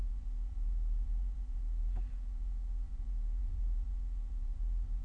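BMW E34 520i's straight-six engine idling at about 800 rpm while still cold, heard as a steady low hum.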